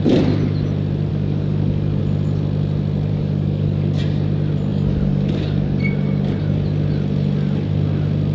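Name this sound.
engine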